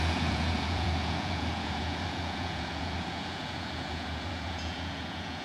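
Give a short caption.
Diesel multiple unit pulling out past the platform.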